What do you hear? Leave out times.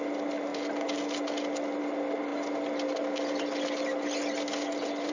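Thin plastic bag rustling and crinkling as folded garments are lifted and handled inside it, with faint irregular clicks, over a steady low hum.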